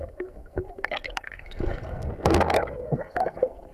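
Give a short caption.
Underwater camera sound during night spearfishing.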